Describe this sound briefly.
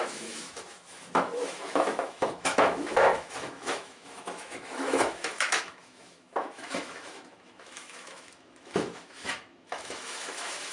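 Cardboard shipping box being opened and emptied by hand: irregular scraping, rustling and light knocks of cardboard flaps and lid.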